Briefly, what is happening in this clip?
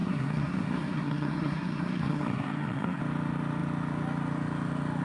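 A small engine running steadily at a constant speed, giving an even, unchanging hum.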